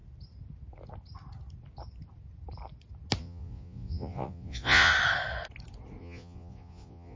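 A person sipping and swallowing a drink from a glass mug: quiet mouth clicks, a sharp click just before three seconds in, and a loud breathy rush lasting under a second about four and a half seconds in.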